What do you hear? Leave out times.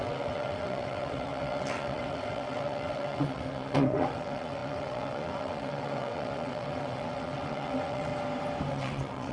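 Metal lathe running, spinning a square metal block in its chuck while a boring bar cuts a bore into the face: a steady machine hum with a held tone. A few sharp knocks break in at irregular intervals.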